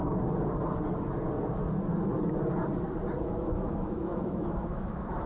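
Jet aircraft engine rumble, slowly fading.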